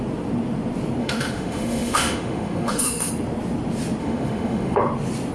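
Light kitchen handling noise: a spoon scraping paste from a plastic tub, then small clinks and two short knocks, about two and four and a half seconds in, as the tub and utensils are set down on the counter. A steady low hum runs underneath.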